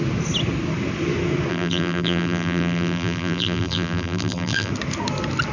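Chickens eating rice from a metal pan: scattered short high chirps, then from about two-thirds of the way in a run of sharp beak taps on the pan and a loud cluck at the very end, over a steady low rumble.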